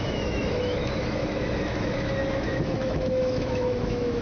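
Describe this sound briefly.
31-cubic-yard ZR garbage truck's engine and packer hydraulics running under load while it compacts wet trash in the hopper.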